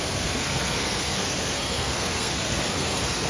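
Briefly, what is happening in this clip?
Tall waterfall plunging down a rock face: a steady, unbroken rush of falling water.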